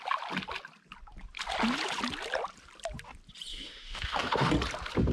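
A hooked fish thrashing and splashing at the surface beside a canoe, in three bursts of splashing a second or two apart.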